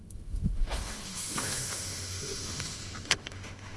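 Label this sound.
trolling motor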